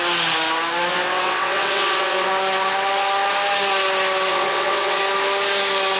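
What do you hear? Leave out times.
Claas Jaguar 840 self-propelled forage harvester and the tractor alongside it running under load while the harvester chops grass and blows it into the trailer; the engine pitch wavers slightly.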